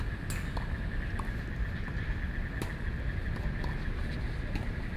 Central Park, Kaohsiung City - Tennis sounds
Frogs sound, Tennis sounds
Kaohsiung City, Taiwan, May 2014